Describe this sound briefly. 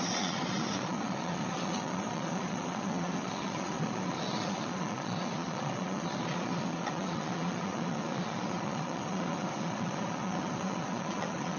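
Kitchen handling noise.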